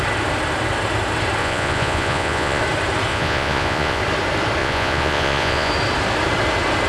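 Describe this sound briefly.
TEM18 diesel shunting locomotives running.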